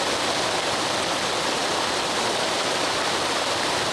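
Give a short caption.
Fountain water jet splashing down in a steady, unbroken rush of water.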